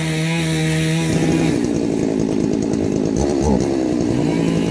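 Two-stroke chainsaw running at high revs with a steady note; about a second in the note turns rough and uneven, as when the chain bites into wood under load, and it steadies again near the end.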